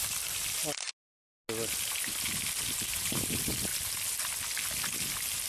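Fish deep-frying in a pan of hot oil, sizzling steadily. The sound cuts out completely for about half a second, a little over half a second in.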